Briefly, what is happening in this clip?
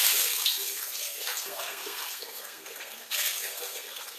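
Water running steadily in a small tiled bathroom.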